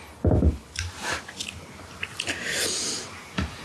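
Mouth and nose sounds of someone tasting a thick pumpkin sour ale. There is a short low throaty sound about half a second in, then small lip and tongue clicks, and a long sniff at the glass near three seconds in.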